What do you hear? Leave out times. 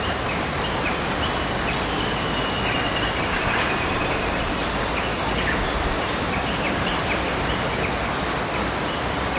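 Outdoor meadow ambience fading in.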